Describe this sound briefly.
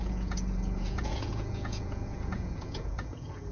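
Slurping ramen noodles and chewing.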